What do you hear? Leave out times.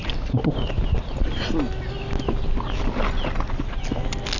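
Close mouth sounds of people eating by hand: chewing and lip smacks, with a couple of brief murmurs. Short falling bird chirps repeat in the background.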